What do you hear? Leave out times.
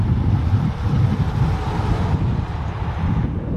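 Heavy diesel semi trucks passing on a highway, recorded from the roadside.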